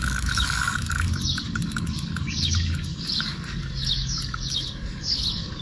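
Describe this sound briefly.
Fishing reel ratcheting and clicking while a hooked fish is played on a bent rod, the line being wound in and taken against the drag.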